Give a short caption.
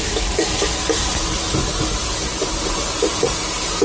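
Chicken frying in a pan with a steady sizzle, stirred with a utensil that clinks and knocks sharply and irregularly against the pan.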